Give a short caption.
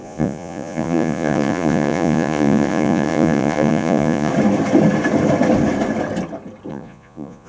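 Zanussi ZWC1300 compact washing machine on its final rinse.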